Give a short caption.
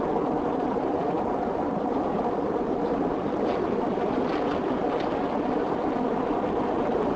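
Car driving, with steady engine and road noise heard from inside the car.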